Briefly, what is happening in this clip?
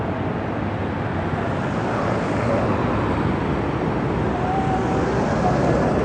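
Airbus A320 jet engines running in a steady roar that slowly grows louder.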